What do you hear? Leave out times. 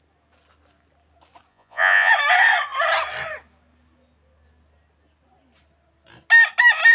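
Gamecock roosters crowing.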